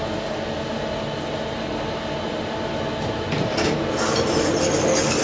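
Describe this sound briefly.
Steady hum inside an SMW traction elevator car stopped at its floor.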